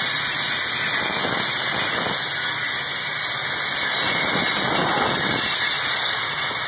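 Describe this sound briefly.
Cars of a Buffalo & Pittsburgh Railroad freight train rolling past, steel wheels running on the rails with a continuous high squeal that swells and fades.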